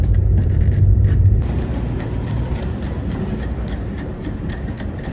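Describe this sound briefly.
Coach cabin noise while riding: a steady low engine and road rumble with small rattles.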